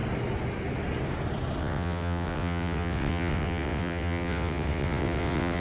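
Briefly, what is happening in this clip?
Heavy diesel engine of an articulated lorry running under load as the lorry, stuck in mud, is towed forward on a strap by a telehandler: a steady, low engine rumble.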